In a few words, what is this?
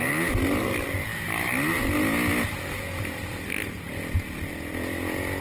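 dirt bike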